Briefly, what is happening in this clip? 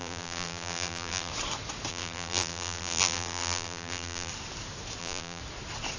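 Black linen thread pulled through the sewing holes along the fold of a black Stonehenge paper signature during hand sewing of a book, in a series of short, irregular pulls, with the paper rustling as it is pressed flat and handled.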